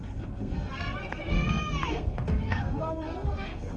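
Softball players' high-pitched shouted calls and cheers, a few drawn-out calls rising and falling in pitch, the loudest about a second in.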